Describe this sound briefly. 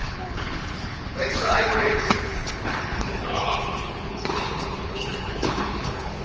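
Tennis balls being struck by racquets and bouncing on indoor hard courts: scattered sharp hits and bounces throughout, echoing in the large hall, with players' voices in the background.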